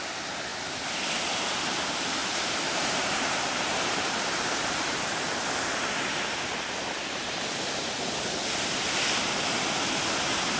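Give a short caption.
Sea surf and wind.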